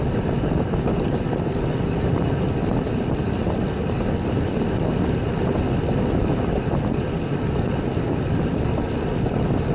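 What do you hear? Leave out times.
Steady wind rush over a bike-mounted camera's microphone while cycling at about 30 km/h, mixed with tyre and road noise.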